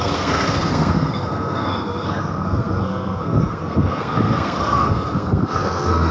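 Steady engine and road noise from inside a moving bus, driving along a town street.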